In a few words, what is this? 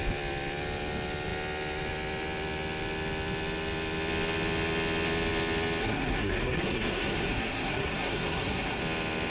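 moped engine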